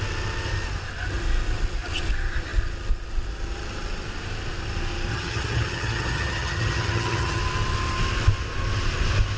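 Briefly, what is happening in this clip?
Go-kart engine running under throttle, its pitch rising and falling with speed, over heavy wind rumble on the microphone.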